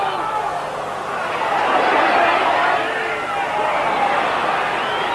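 Football crowd at a stadium: a steady hubbub of many voices that swells a little about one and a half seconds in and eases again toward the end.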